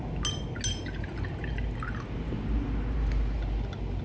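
A paintbrush knocked twice against a glass water jar while being rinsed: two short ringing clinks less than half a second apart, then faint water sounds.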